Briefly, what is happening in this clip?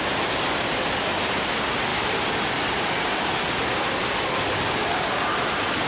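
Water-park pool waterfall pouring steadily into the pool: a loud, even rush of falling and splashing water.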